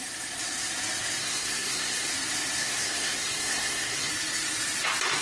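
Tap water running steadily into the Breville Barista Pro's plastic water reservoir as it is filled. Near the end there is a sharp knock and the flow stops.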